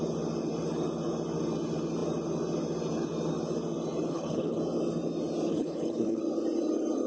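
Engine of a small horizontal directional drilling rig running steadily. Its sound shifts about five and a half seconds in.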